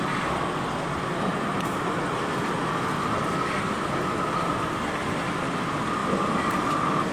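Steady background din of a busy exhibition hall, with a thin steady whine that rises slightly in pitch about one and a half seconds in and stops near the end.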